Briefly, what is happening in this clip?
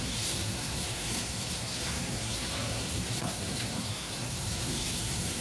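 Kobe beef sizzling on a steel teppanyaki griddle: a steady hiss, with scattered light clicks of the knife and fork against the steel as the meat is cut.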